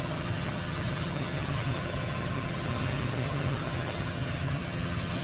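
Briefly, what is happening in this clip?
Caterpillar 320 excavator working: its diesel engine runs steadily.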